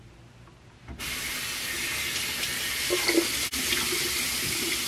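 Bathroom sink faucet turned on about a second in, water running steadily into the basin, then shut off abruptly near the end.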